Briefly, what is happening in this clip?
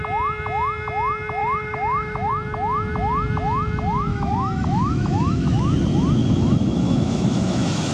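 Twin-jet airliner landing low overhead.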